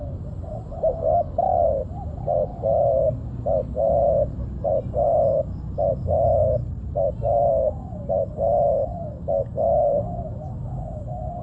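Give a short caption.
Spotted dove cooing.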